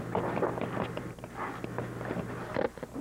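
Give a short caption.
Gift-wrapping paper crinkling and rustling in the hands as a present is wrapped, with many irregular small clicks and crackles.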